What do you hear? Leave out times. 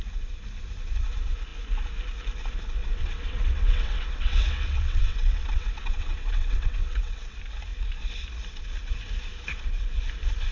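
Wind buffeting a helmet-mounted GoPro's microphone while a snowboard slides down a groomed slope, its edges scraping and hissing on the snow in swells as it turns.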